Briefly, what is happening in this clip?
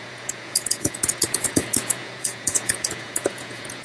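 Computer keyboard typing.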